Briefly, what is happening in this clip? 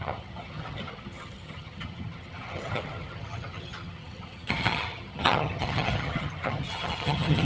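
Diesel dump truck engine running steadily.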